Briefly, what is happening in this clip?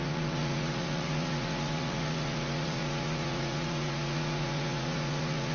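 Steady electrical mains hum, several steady tones over a background hiss.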